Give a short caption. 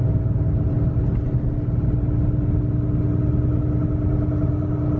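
Semi-truck cruising down the highway: a steady low engine and road drone, with a few held tones above it that slowly drift in pitch.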